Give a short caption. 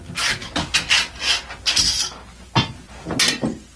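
A metal mason-jar lid rubbed and scraped against a wooden bar top in quick repeated strokes.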